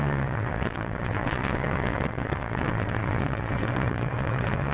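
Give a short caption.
Yamaha TDM parallel-twin motorcycle engine pulling through the gears.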